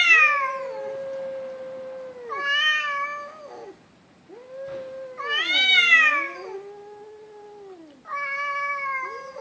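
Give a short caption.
Two cats caterwauling at each other: about seven long, drawn-out yowls with pitch that rises and falls. A low wailing voice and a higher one often overlap.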